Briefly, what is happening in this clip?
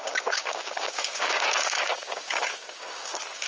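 Hand tools and engine parts clicking, clinking and scraping as hands work among the spark plugs and plug leads of a 1966 Hillman Imp's engine.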